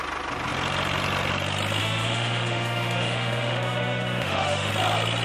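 Tractor engine running steadily with a low drone that steps up about half a second in and shifts again near the end.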